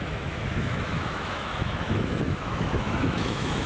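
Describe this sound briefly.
Wind buffeting the microphone, with a steady rush of road traffic underneath.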